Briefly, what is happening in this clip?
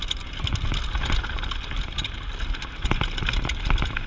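Mountain bike rolling fast down a gravel and dirt trail: continuous tyre noise over loose ground with wind rumble, and the bike rattling and clattering, with a few sharp knocks over bumps.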